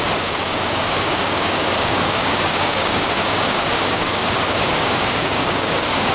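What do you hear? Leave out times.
Maria Cristina Falls, a tall twin-stream waterfall at full flow: a steady, loud rush of falling water crashing into its plunge pool.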